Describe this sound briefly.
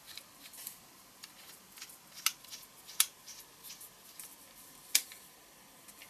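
Small clicks and taps of a little screwdriver working a screw in the base of a diecast Matchbox toy car, as the metal car is handled.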